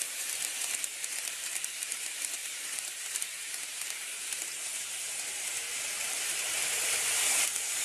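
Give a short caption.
N-gauge model electric trains running along the track, a continuous whirring hiss of motors and wheels on rail. It swells as each train passes close by.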